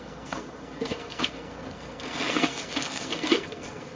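A plastic tub being handled and opened, with a few small knocks, then a plastic bag crinkling as the salted beef bung casing is unpacked.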